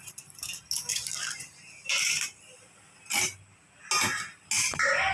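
Hands crushing dry carom (ajwain) seeds and sprinkling them over flour in a stainless steel plate: about five short dry rustles and clicks, roughly a second apart, with quiet between.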